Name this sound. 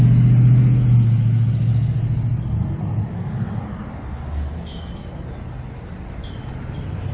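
motor vehicle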